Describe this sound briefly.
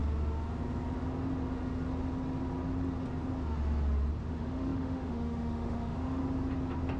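Caterpillar E200B excavator's diesel engine running steadily under hydraulic load, its pitch wavering up and down as it works the arm to load soil into a dump truck.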